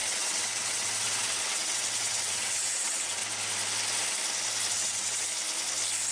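Bench 1x30 belt sander running while a steel awl shaft, spun in a corded drill, grinds against its 120-grit belt to sharpen the point, a steady grinding hiss over a low motor hum.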